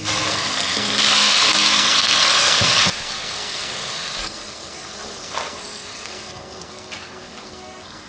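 Besan-coated okra deep-frying in hot oil in a black iron karai: a steady sizzle, loudest for about two seconds, that drops sharply about two and a half seconds in to a much fainter hiss that slowly fades.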